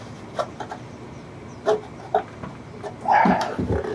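A few light clicks and taps of a CB radio's metal top cover being handled and lifted off its chassis, with a short louder rub or grunt-like sound a little after three seconds in.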